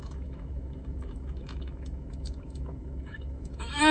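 Boba tea being sipped and chewed through a straw, with faint scattered small clicks, over a steady low rumble in a car cabin. Near the end comes a loud appreciative 'mmm' that falls in pitch.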